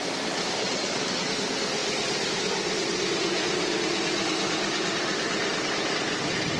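B-17 Flying Fortress's radial piston engines running close by, a loud, steady rush with no let-up.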